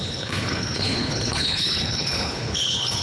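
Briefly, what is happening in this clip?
Basketball bouncing on a hardwood gym floor during play, with players' voices calling out, all echoing in a large sports hall.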